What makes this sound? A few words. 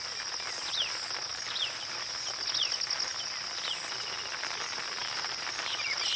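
birds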